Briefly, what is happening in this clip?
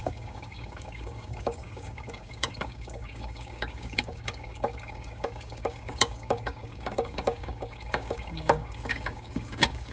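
Irregular light clicks and ticks of water-pump pliers gripping and working a small hose clamp and plastic coolant-line fitting on a turbocharger, over a steady low hum.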